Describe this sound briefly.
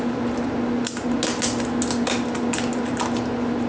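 Irregular light clicks and taps as a laptop's LCD panel, its plastic bezel and its cables are handled and taken apart by hand, over a steady low hum.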